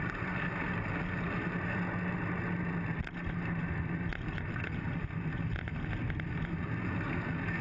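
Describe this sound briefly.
Road bike ridden on asphalt, heard from a handlebar-mounted camera: a steady rush of wind on the microphone and tyre noise on the road.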